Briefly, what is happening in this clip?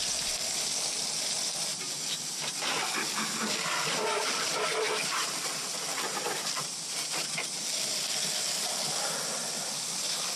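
Water jet spraying mud off an ATV.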